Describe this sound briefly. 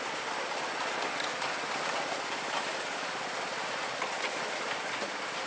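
Miniature railway train running along its narrow-gauge track: a steady rattle of the carriage wheels on the rails, with scattered small clicks.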